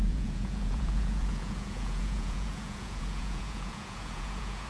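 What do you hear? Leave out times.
A deep rumble that cuts in suddenly and slowly fades away.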